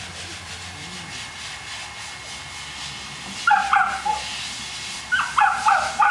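Boston Terrier barking: two quick barks a little past halfway, then four more in fast succession near the end, over a steady background hiss.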